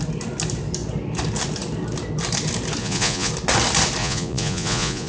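Hands handling food and plastic packaging: a run of quick crinkles and small clicks, with a louder rustle about four seconds in.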